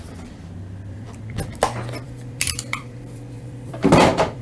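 A razor box cutter and hands working on a sealed cardboard hockey card box: small clicks and taps, then a loud crinkly rustle about four seconds in as the wrapping is cut and pulled off.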